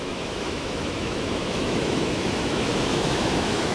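Ocean surf rushing in: a broken wave's whitewater washing over the shallows, swelling over the first couple of seconds and then holding as a steady loud rush.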